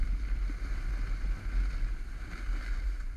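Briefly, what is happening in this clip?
Wind buffeting an action camera's microphone during a fast run down a groomed ski slope, a steady low rumble.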